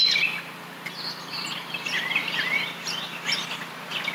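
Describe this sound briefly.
Songbirds singing outdoors.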